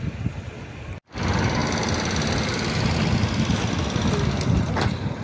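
Wind buffeting the microphone, a rough, uneven low rumble, broken by a brief total dropout about a second in, after which it comes back louder.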